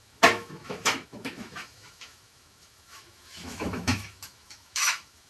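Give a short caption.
Knocks, clatter and scraping of wood and tools being handled on a plywood cabinet. The sounds come in irregular clusters.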